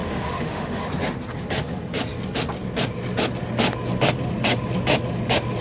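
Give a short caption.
Inkjet printer printing: the print head carriage shuttling back and forth over a steady low motor hum.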